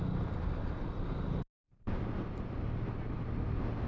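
Motorcycle engine running steadily while riding, heard from the rider's own bike along with road and wind noise. The sound cuts out for a moment about one and a half seconds in and comes back with a slightly lower, steady engine note.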